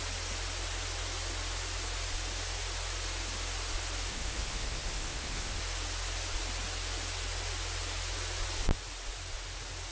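Loud, steady hiss like static, with a low hum beneath it. About eight and a half seconds in there is a single click, after which the hiss drops a little and the hum fades.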